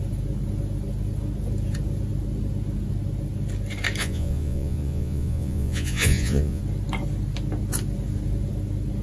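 Small clicks and taps from hands working a coax cable joint with a soldering iron, over a steady low hum. The sharpest tap comes about six seconds in, with lighter clicks around four and eight seconds.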